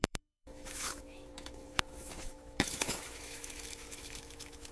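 A metal measuring cup clinks against a tin can as it scoops freeze-dried sweet corn, and the dry corn is tipped into a cast-iron skillet with a light rattle and hiss. Several sharp clicks come near the start, and a steady low hum runs underneath from about half a second in.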